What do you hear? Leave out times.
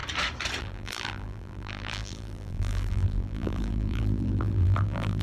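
Handling noise.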